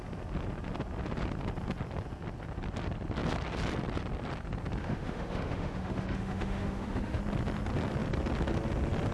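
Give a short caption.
Kawasaki Ninja 1000SX's inline-four engine on its stock exhaust, pulling along at road speed with its note climbing in a few slow rises, under heavy wind rush on the microphone that grows louder as speed builds.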